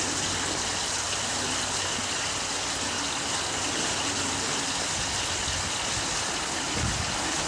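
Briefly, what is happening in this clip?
A steady rushing noise.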